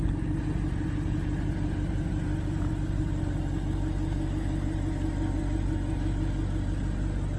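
Audi R8 Spider's 4.2-litre V8 idling steadily through its exhaust after a cold start-up.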